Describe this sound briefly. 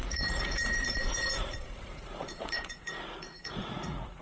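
Santa Cruz Nomad mountain bike rattling and clattering as it rolls fast down a dusty dirt singletrack, with heavy wind rumble on the camera microphone and a steady high whine.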